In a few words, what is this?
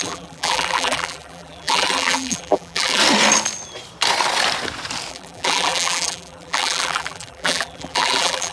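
shovel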